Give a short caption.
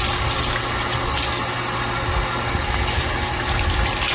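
Water from a garden hose running and splashing onto a wet dog's coat and the pavement during a bath, with a few brief sharper splashes. A steady low rumble sits underneath.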